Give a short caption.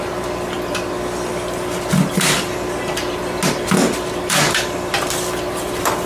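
Utility knife cutting twin-wall polycarbonate sheet along a metal ruler: a string of short, sharp scrapes and clicks, about seven, as the blade works through the sheet and its ribs. A steady low hum runs underneath.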